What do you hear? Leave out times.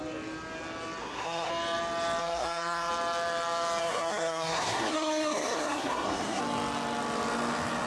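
Radio-controlled propeller model airplane's engine buzzing in flight.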